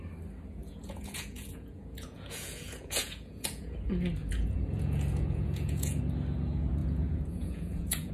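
Close-miked eating of snow crab legs: shells cracking and snapping as the meat is picked out by hand, with wet chewing and squishing. A short hum of enjoyment comes just after three and a half seconds in.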